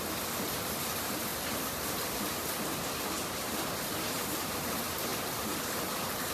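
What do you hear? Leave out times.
A steady, even hiss, like heavy rain or rushing air.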